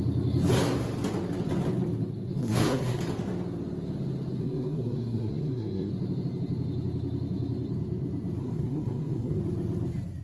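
Freshly rebuilt 6.0-litre LQ9 LS V8 (5.3 heads, LS6 cam) running loud with no exhaust fitted, on its first proper test fire with no coolant in it. It is revved twice in quick succession, settles to a steady idle, then is shut off about a second before the end.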